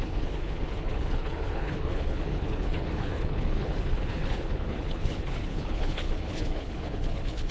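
Cabin noise inside a small van on the move: a steady low engine and road rumble, with a few light knocks and rattles in the second half.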